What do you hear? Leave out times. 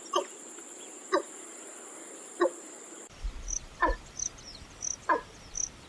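Watercock (Gallicrex cinerea) calling.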